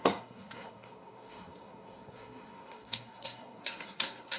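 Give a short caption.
Scattered light clicks and taps from hands handling pani puri: crisp puri shells being cracked open and a plastic spoon working the filling on a plastic plate.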